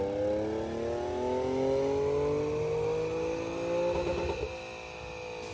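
A car accelerating, its engine note rising steadily in pitch for about four and a half seconds, then easing off lower and quieter near the end.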